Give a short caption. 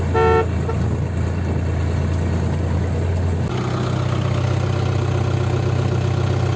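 Steady vehicle engine drone with short horn toots now and then.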